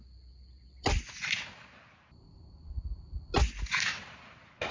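Two shots from an inline muzzleloader rifle, about two and a half seconds apart, each a sharp report followed by a brief echo. The rifle is loaded with 70 grains of loose Blackhorn 209 powder and ignited by CCI No. 157 shotshell primers, which fire on each shot.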